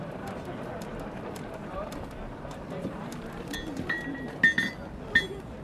Siegburg, Deutschland - Schmied auf dem mittelalterlichen Weihnachtsmarkt / Blacksmith on the medieval Christmas market
Der Schmied auf dem Markt heizt sein Schmiedefeuer mit einem fußgetriebenen Blasebalg. Dann schmiedet er das weißglühende Werkstück.
The blacksmith on the market heats up his forge with a foot driven bellows. Then he forges the incandescent workpiece.